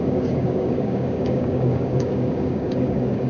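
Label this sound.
chopsticks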